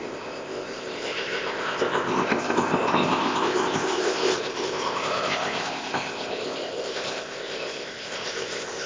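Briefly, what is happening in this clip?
Manual push reel mower being pushed over snow.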